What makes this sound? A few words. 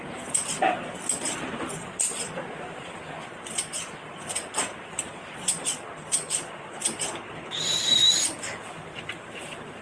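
handling sounds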